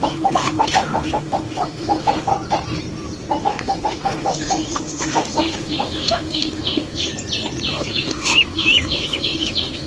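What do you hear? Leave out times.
A flock of ducks and ducklings calling faintly.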